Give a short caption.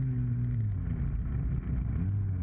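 RC model airplane's engine running on the ground, close to the microphone, its throttle repeatedly opened and closed so the pitch rises and falls.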